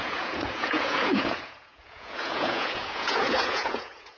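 Shallow rocky stream running, with a few small splashes and knocks as someone wades and handles stones in the water. The sound cuts out briefly twice.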